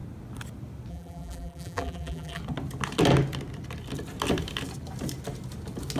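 Sun conure pecking and biting at a plastic tape measure on a wooden table: scattered light taps and knocks, the loudest about three seconds in.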